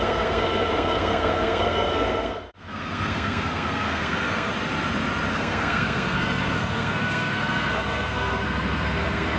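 Steady train drone with several held tones, cutting out abruptly about two and a half seconds in. Then a GB Railfreight Class 66 diesel locomotive passing close by, its EMD two-stroke V12 engine running with a low rumble and a whine slowly rising in pitch.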